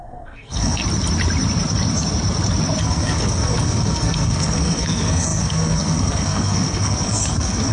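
Under a second in, muffled, slowed sound cuts to normal-speed backyard sound. This is a steady high-pitched trill over a low hum and a hiss.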